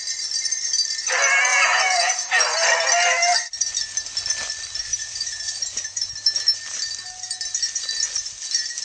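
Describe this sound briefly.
Beagles baying as they run a rabbit's track, in two bouts.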